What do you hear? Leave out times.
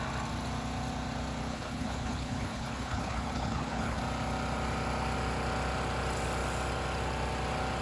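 Generac gas pressure washer's engine running steadily under load, with the hiss of the spray from the wand.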